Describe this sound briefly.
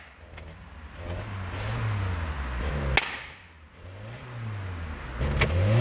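Suzuki SJ413's 1.3-litre four-cylinder engine revved in quick blips over and over, its note climbing and dropping, heard at the tailpipe. A few sharp cracks come from the exhaust, four of them spread across the clip. The owner thinks the engine is running a bit rich.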